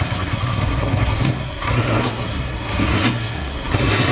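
David Brown 1690 tractor's six-cylinder diesel engine running with its exhaust pipe removed during a hard cold start, now firing on five or six cylinders. It runs with a deep rumble that swells and eases unevenly.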